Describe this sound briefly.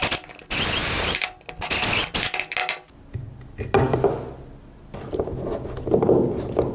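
Cordless drill boring holes into a pine block in short bursts, amid knocks and clatter of tools being handled.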